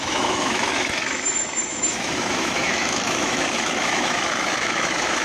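Police escort vehicles, a sheriff's patrol car and patrol SUVs, driving slowly past with a steady noise of engines and tyres.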